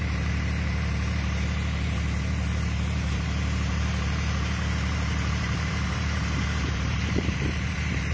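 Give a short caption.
An engine running steadily at constant speed: a low, even drone with a thin steady whine above it.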